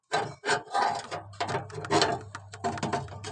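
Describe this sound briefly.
Pliers working a fridge evaporator's copper tube: dense clicking and crackling in two runs.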